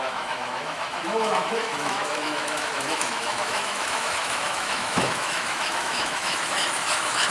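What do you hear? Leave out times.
American Flyer S-gauge model trains running on the track: a steady rumble of locomotive motors and wheels on the rails.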